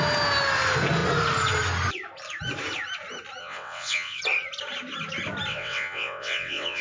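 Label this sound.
power tool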